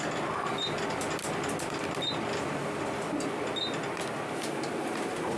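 Modernized Dover traction elevator car riding up, a steady ride noise with a short high beep three times, about a second and a half apart, as the car passes floors.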